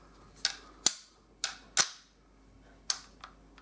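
Steel parts of an M1 Garand clicking as the operating rod is worked back along the receiver during disassembly: a handful of sharp metallic clicks, the loudest about one and two seconds in.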